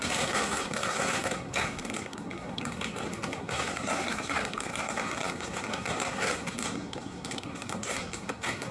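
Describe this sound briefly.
Plastic bag of flour tortillas crinkling and rustling in gloved hands as it is opened and the tortillas are pulled out: a dense run of crackles with louder bursts now and then.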